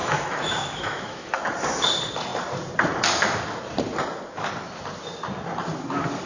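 Celluloid table tennis ball clicking against bats and the table in a rally: a string of sharp, irregular ticks.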